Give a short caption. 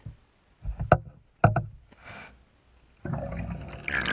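Underwater camera housing knocking and bumping as the camera is hauled up through the water.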